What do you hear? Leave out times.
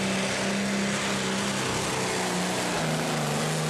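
Modified John Deere hot farm tractor's diesel engine at full throttle pulling a weight-transfer sled.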